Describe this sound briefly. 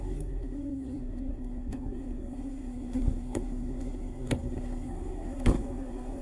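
Steady mechanical hum of the boat's hydraulic longline hauler.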